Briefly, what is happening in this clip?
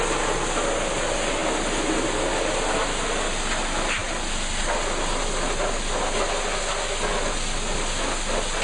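High-pressure water spray from a pressure-wash wand hissing steadily as it blasts the underside of a car's hood.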